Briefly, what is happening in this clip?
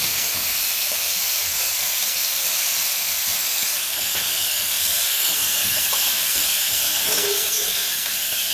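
Automated tray-handling production line running, its conveyors and pneumatic grippers giving a steady machine hiss.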